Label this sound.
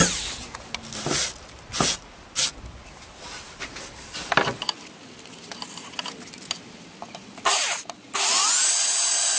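electric drill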